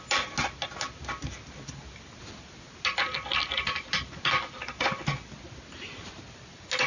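French horn rotor valve caps being fitted and screwed on by hand: light metallic clicks and ticks of metal on metal, in three bursts, with a faint ringing from the brass.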